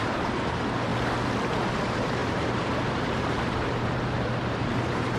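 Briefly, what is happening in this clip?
Steady rushing of a fast creek riffle.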